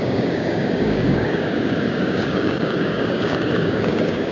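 Creek rapids running: a steady, even rush of water with no breaks.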